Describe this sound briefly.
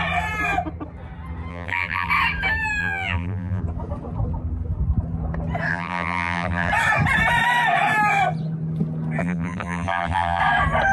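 Gamefowl roosters crowing.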